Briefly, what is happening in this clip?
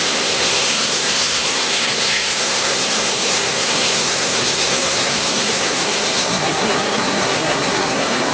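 Vintage sawmill running, belt-driven from a Burrell steam traction engine, with a steady, unbroken mechanical din from the mill machinery.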